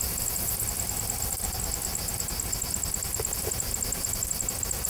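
Insects chirping in a fast, even, high-pitched pulse of about ten a second, over a low steady rumble.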